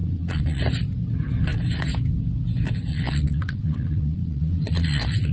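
Yu-Gi-Oh trading cards sliding and flicking against each other as a stack is leafed through card by card: faint scattered clicks and short scrapes, over a low steady hum.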